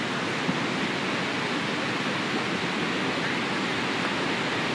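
Steady rushing of water from Niagara Falls and the churning Niagara River below it, an even, unbroken noise.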